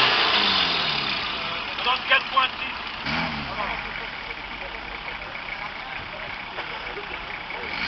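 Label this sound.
car engine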